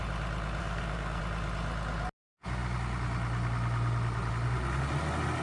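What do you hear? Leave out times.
A John Deere tractor's diesel engine running under load while towing a forage-laden Isuzu truck on a chain; the engine note shifts several times.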